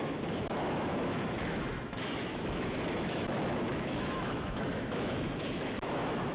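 Loud, rapid popping of many balloons being stomped on and crushed, so dense that the bangs run together into a continuous crackle.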